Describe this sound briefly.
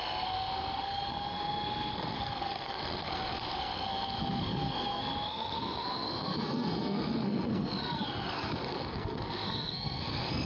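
Brushless motor of an Axial Exo RC buggy (4600 kV four-pole motor on a Tekin RX8 controller, 3S battery) whining as the car drives, its pitch rising and falling with the throttle, over rough tyre and road noise on asphalt.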